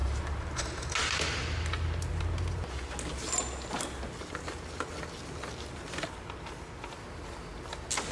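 Scattered light metallic clicks and taps of a throttle body and its small bolts being handled and fitted onto an engine's intake, with a sharper cluster of clicks near the end.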